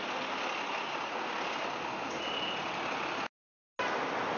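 Loud, dense street traffic noise: car, taxi and truck engines and tyres on a busy city street, with a brief high tone about two and a half seconds in. The sound drops out completely for about half a second near the end.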